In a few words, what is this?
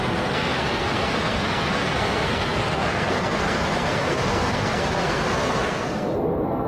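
waterfall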